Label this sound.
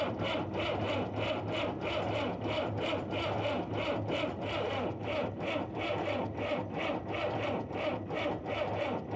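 diesel engine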